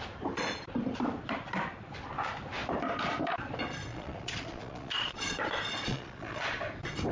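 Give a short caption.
Irregular knocks, clatter and sharp clinks, a few ringing briefly, as wooden formwork boards are knocked and pried loose from a cast concrete counter.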